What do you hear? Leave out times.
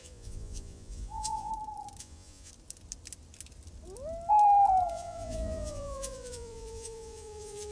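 Wolves howling in a night ambience: long howls that rise quickly and slide slowly down in pitch, coming in three waves, often two voices together. Short higher calls come in between, over a low rumble and scattered clicks.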